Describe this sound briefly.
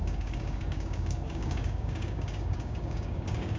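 Inside a Scania Enviro 400 double-decker bus on the move: a steady low engine and road rumble, with interior panels and fittings rattling and creaking throughout.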